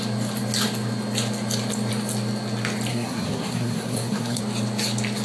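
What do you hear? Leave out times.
A small Yorkshire terrier chewing carrot and apple pieces and nosing through a plastic ice cube tray: sparse, light clicks and crunches at irregular intervals, over a steady low hum.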